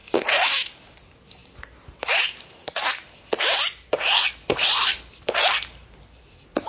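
A person making a faked mouse sound to lure a cat: a run of about eight short, scratchy hisses at uneven spacing.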